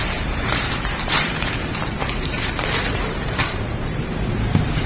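Plastic courier mailer bag crinkling and rustling as it is handled and opened, in irregular short bursts that die down near the end.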